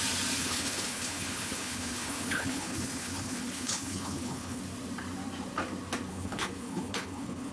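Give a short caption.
Onions and spices frying in a heavy kadhai on a gas burner, making a steady sizzle. A metal spatula stirs and scrapes the pan, knocking against it with sharp clicks now and then, in small clusters.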